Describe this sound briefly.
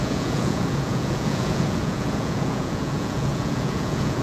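Steady road noise of a car travelling at highway speed, heard from inside the cabin: an even rumble of tyres and wind.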